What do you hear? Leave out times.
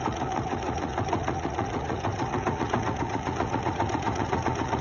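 Pfaff sewing machine running continuously as it topstitches a long seam, a fast, even stitching rhythm over a steady motor hum.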